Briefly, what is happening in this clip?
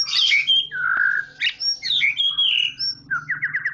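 Cucak ijo (greater green leafbird) singing a varied run of chirps and whistles.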